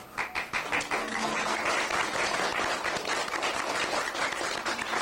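Audience applauding, many hands clapping, starting about half a second in and dying down near the end.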